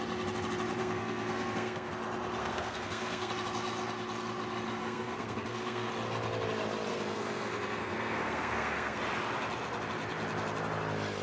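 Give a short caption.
Rice combine harvester running steadily as it works through the paddy, its engine a constant drone with a steady whine above it. The pitch shifts a few times as it works.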